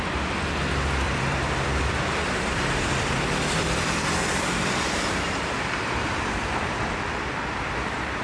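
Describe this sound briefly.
Street traffic.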